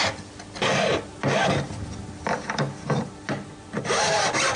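Knife-edge needle file rasping in a series of short, uneven strokes across the silver claws of a ring setting, filing the claws down.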